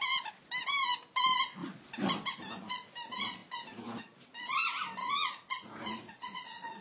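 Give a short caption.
A dog's plush squeaky toy squeaking over and over in quick runs as a Jack Russell terrier bites and chews it, stopping briefly a couple of times.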